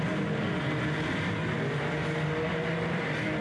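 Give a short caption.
Several demolition-derby compact cars running at once, their engines revving up and down over one another as the cars accelerate and reverse.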